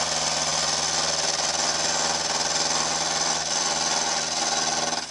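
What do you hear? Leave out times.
Milling machine spindle running while an end mill takes a light facing cut across the top of a small engine's cylinder casting, the table hand-cranked in X and Y around its edge: a steady machine hum under a hiss of cutting.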